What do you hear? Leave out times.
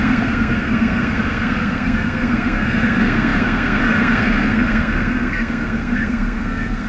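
Airflow rushing over the microphone during a paraglider flight.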